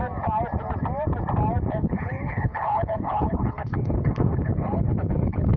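A distant amateur radio operator's voice received through the Elecraft KX2 transceiver's speaker: single-sideband speech over steady band noise, giving a signal report.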